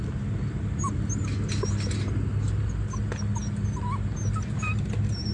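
Eight-week-old Weimaraner puppies giving many short, high-pitched squeaks and whimpers, with a few light clicks. A steady low hum runs underneath.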